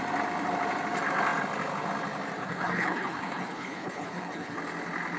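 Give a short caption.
Tractor's diesel engine running steadily while driving, heard from inside the cab.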